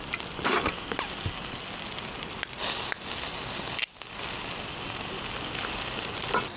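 Meat skewers sizzling on a grill over a fire: a steady hiss with several sharp crackles and pops.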